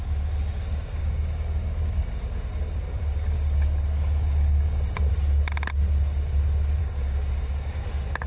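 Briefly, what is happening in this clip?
Wind rushing over the microphone of a camera mounted on a hang glider in flight, a loud steady low rumble.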